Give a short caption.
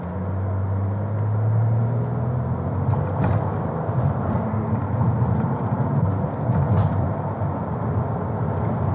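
Car engine and road noise heard from inside the cabin as the car drives.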